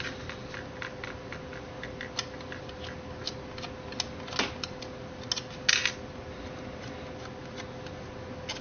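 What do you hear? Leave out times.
Small screwdriver and hands working the screws out of a clear plastic multimeter case: scattered light clicks and taps of metal on plastic.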